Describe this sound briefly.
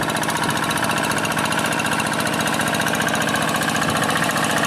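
A two-wheel hand tractor's single-cylinder diesel engine running steadily under load as it pulls its tilling wheels through paddy mud.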